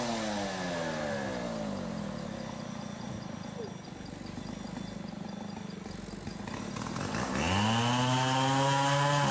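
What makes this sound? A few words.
engine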